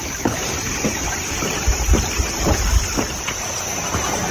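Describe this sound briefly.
Footsteps scuffing and crunching irregularly on a rough, rocky hiking trail, over a steady high-pitched insect drone.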